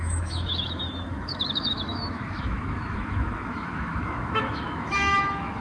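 Outdoor street ambience: a steady low traffic rumble, small birds chirping during the first couple of seconds, and a short horn-like toot about five seconds in.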